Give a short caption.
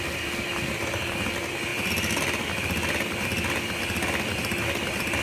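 Turbo electric hand mixer running steadily, its beaters whisking freshly added flour into a batter of beaten eggs and sugar in a glass bowl.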